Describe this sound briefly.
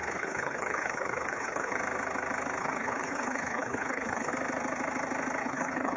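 Diesel engine of a Manitou rough-terrain forklift idling steadily.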